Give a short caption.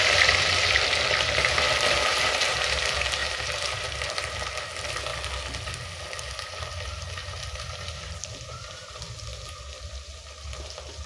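Small dried sardines dropped into hot fat in a metal pot, bursting into a loud sizzle as they hit.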